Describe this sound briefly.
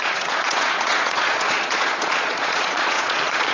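Wedding guests applauding the couple's first kiss.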